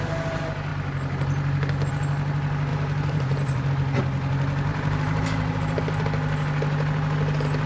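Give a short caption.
Austin-Western motor grader's engine running steadily at low speed, with a few faint clicks.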